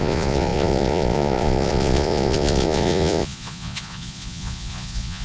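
A camping gas stove burner running with a steady hiss, shut off abruptly about three and a half seconds in, leaving faint scattered crackles.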